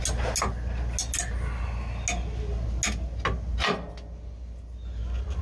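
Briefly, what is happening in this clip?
Hand ratchet wrench clicking as a bolt is turned.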